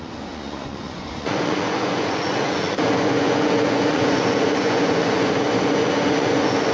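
Great Orme Tramway's cable-hauled tramcar running along its track: a steady drone with two held notes that comes in about one and a half seconds in and grows louder about three seconds in.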